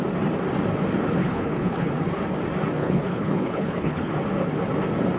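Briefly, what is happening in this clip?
Heritage electric tram running along the track, heard from its open end platform: a steady rumble of wheels on rail and running gear.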